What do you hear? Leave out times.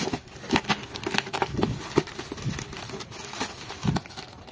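Plastic courier bag and bubble wrap crinkling and tearing as a parcel is pulled open by hand, in uneven spurts of crackling rustle.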